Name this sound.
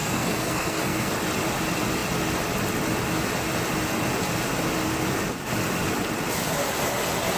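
mower engine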